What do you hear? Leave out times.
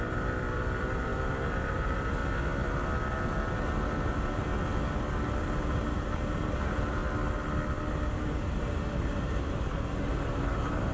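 Yamaha R15 V4's single-cylinder engine running at a steady cruise while riding, its note holding nearly even pitch with a few brief dips, over heavy low wind and road rumble.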